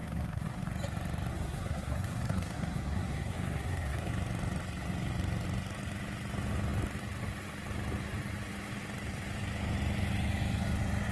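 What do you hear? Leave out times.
Small Allis-Chalmers garden tractor engines running steadily under load while the tractors pull ground-working implements through loose soil.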